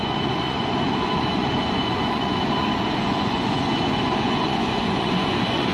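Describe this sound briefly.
Electric express train hauled by a WAP-7 locomotive pulling out and gathering speed, with rolling wheel and coach noise.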